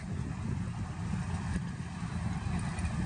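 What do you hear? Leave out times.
Mixed road traffic passing close by: a bus, auto-rickshaws, motorcycles and cars, engines running and tyres on tarmac.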